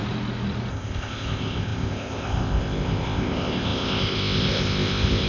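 Large vintage touring car's engine running at low speed as the car rolls slowly forward, growing steadily louder as it draws near.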